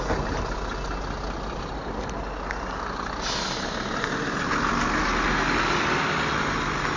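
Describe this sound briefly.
MAZ diesel city bus running close by.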